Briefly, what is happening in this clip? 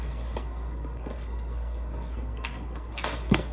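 A person chewing chicken and rice with the mouth closed.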